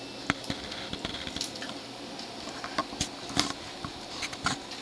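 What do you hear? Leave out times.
A cat batting a plastic milk-jug ring around a tile floor: scattered light clicks, taps and skitters.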